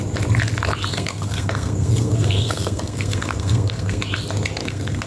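Soaked, softened bar of soap squeezed and rubbed between wet hands in thick lather: continuous squishing and squelching with many small clicks and pops.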